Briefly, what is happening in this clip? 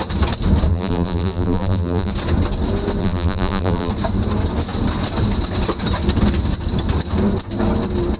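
BMW E36 325's straight-six engine revving hard, rising and falling through the gears, heard from inside the car's cabin at rally pace, with gravel and stones rattling against the underbody.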